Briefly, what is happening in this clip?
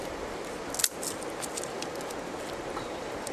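Small wood fire of sticks and dry grass crackling over a steady hiss.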